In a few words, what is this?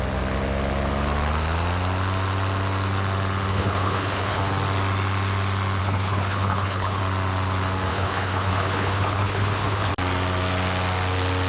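paramotor engine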